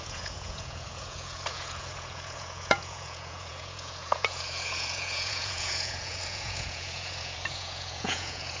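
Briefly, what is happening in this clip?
Raw mutton pieces sizzling as they go into a clay pot of frying tomatoes and onions, with a wooden spoon stirring and knocking against the clay now and then.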